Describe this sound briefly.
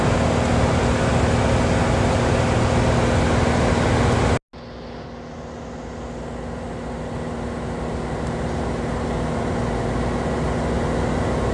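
Cessna's piston engine and propeller heard from inside the cabin, a loud, steady drone in flight.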